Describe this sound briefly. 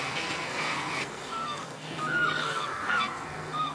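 A flock of birds calling, many short honking calls overlapping.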